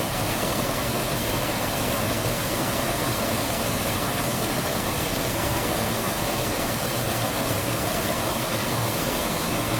nasino, water fall
summertime, a small waterfall of the pennavaire river here sparkling into a small lake
soundmap international: social ambiences/ listen to the people in & outdoor topographic field recordings